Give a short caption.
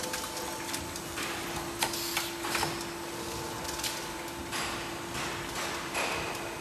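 Automatic blister cartoning machine running.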